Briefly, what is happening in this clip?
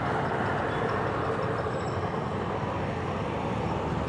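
Steady low rumble of vehicle engines in street traffic.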